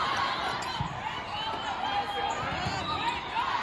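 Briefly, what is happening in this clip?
Indoor volleyball play in a large, echoing hall: repeated sharp thuds of hands striking the ball and the ball hitting the floor. Players call and shout over a steady bed of chatter from the surrounding courts.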